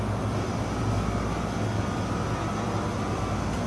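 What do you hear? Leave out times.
Steady low hum and rumble of supermarket background noise beside open refrigerated display cases, with several steady hum tones from the chiller machinery.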